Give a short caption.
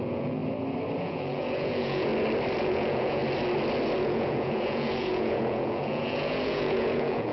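Stock Car Brasil V8 race cars running on the circuit, their engines heard continuously as cars come past the fence. Several engines overlap, their pitch rising and falling.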